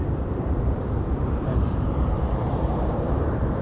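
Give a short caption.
Steady, mostly low noise of a mountain bike being ridden over a soft, sandy dirt trail: wind on the bike-mounted or rider's camera microphone mixed with the tyres rolling through sand.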